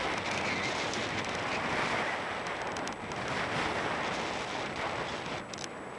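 Strong wind buffeting the camera's microphone: a rushing noise that swells and eases in gusts, with a few light clicks near the end.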